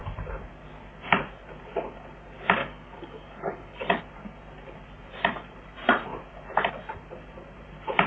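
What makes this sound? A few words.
clicks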